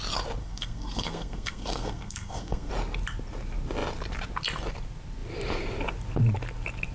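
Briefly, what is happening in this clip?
Close-miked biting and crunchy chewing of crisp raw sour fruit, in many short cracking crunches.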